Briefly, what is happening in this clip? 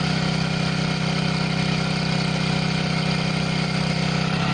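Small gasoline engine driving a hydraulic pump, running steadily with small shifts in its note now and then.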